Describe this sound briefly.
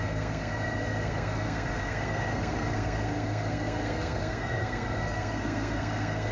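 The diesel engine of a Massey Ferguson MF50E backhoe running steadily as the machine works the driveway, with a steady high whine alongside the engine note.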